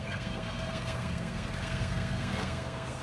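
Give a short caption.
Suzuki Samurai rock crawlers' engines working at low speed as they climb over granite ledges.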